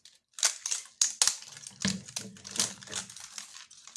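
Plastic wrapping of a LOL Surprise toy ball crinkling and crackling as hands pull and squeeze at it: a run of irregular crackles, thickest about halfway through and thinning near the end.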